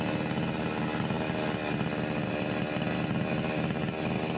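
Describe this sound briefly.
Two-stroke Ogawa chainsaw with a 22-inch bar running steadily, its engine note holding one even pitch throughout.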